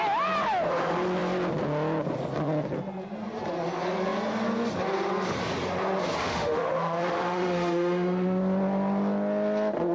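Subaru Impreza WRC rally car's turbocharged flat-four engine driven hard, its pitch rising under acceleration and dropping sharply at each of several quick gear changes, with one long climb through the revs near the end.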